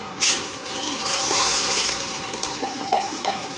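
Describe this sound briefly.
Hot oil tempering of fried onion and curry leaves poured onto a simmering curry.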